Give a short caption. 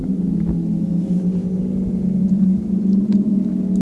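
A low sustained drone that wavers slightly in pitch and gently swells and fades, with a few faint clicks over it.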